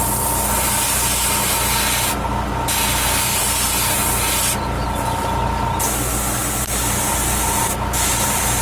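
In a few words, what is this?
airbrush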